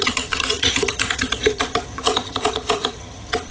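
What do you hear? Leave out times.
Typing on a compact mechanical keyboard.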